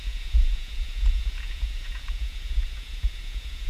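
Wind buffeting an action camera's microphone: irregular low rumbling thumps over a faint steady hiss.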